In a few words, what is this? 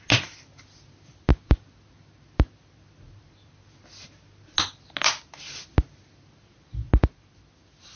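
spoon stirring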